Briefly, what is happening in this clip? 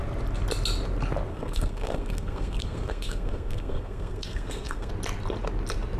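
Close-up eating sounds of a woman eating rice by hand: chewing with many irregular sharp mouth clicks and smacks, along with her fingers squishing and mixing rice on a steel plate.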